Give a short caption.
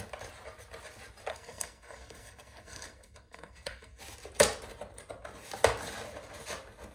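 Folded galvanized wire mesh being handled and pressed down into a mini mating nuc's feeder: light clicks and scrapes.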